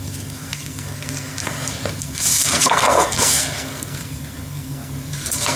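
Sheets of patterned scrapbook paper and cardstock rustling and sliding as they are moved and lifted on a tabletop, loudest about halfway through, with a few light taps and rustles near the end, over a low steady hum.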